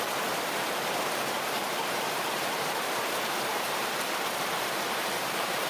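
Heavy rain shower pouring down steadily, heard from under a tent canopy.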